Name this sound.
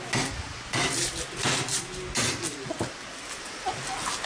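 rooster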